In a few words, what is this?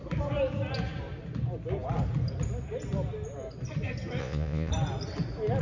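basketball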